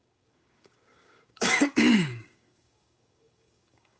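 A man coughing to clear his throat: two harsh bursts back to back about one and a half seconds in, the second trailing off in a voiced sound that falls in pitch.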